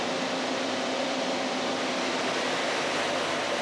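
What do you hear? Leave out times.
Daewoo Puma 240 CNC turning center running with its spindle and 3-jaw hydraulic chuck at about 3,000 rpm: a steady whir with several steady hum tones underneath.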